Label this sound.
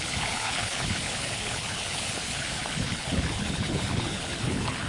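frying oil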